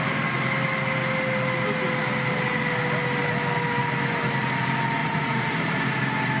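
Sport motorcycle engine running steadily on a chassis dyno, with a high whine that sinks slowly in pitch.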